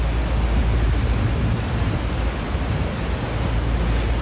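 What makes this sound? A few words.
rushing noise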